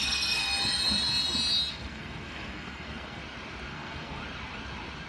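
London Underground S Stock train squealing in several high, steady tones as it brakes to a stop at the platform; the squeal and rolling noise cut off suddenly about one and a half seconds in, leaving a steady low hum.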